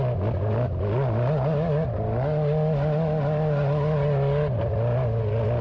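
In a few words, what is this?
dirt bike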